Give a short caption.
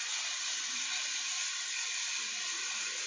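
Workshop machinery running.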